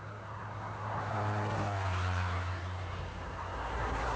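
Road traffic: two vehicles passing one after the other, the engine and tyre noise swelling to a peak about one and a half seconds in and again near the end.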